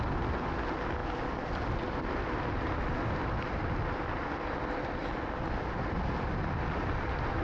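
Steady wind rush on the microphone and tyre noise on asphalt from a Wolf King GT Pro dual-motor electric scooter cruising at speed.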